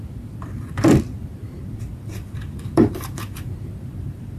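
Tumbled stones clicking against a thin plastic tray as one polished stone is set into its compartment and another is lifted out: two sharp clicks about two seconds apart, with a few fainter taps around the second.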